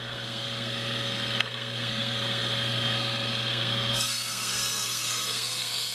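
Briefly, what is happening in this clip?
Rockwell Model 9 9-inch contractor's table saw, driven by its 1-horsepower Rockwell motor, running with a steady hum as the blade rips a board.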